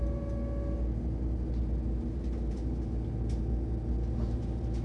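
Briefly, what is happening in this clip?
Keihan 10000 series commuter train standing at a station, heard from on board: a steady low hum from the car's equipment.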